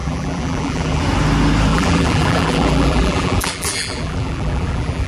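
Pneumatic upholstery staple gun firing, two sharp shots in quick succession about three and a half seconds in and another pair at the very end, stapling a vinyl cover onto a scooter seat base. Under it is a steady background rumble that swells and fades.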